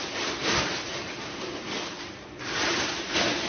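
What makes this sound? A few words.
plastic wrap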